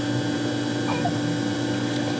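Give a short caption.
Steady low hum with several fixed tones, like mains or machinery hum, with faint far-off voices a few times.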